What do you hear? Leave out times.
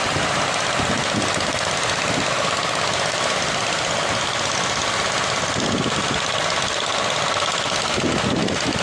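Steady rush of surf breaking on the shore, with wind buffeting the microphone in irregular low thumps.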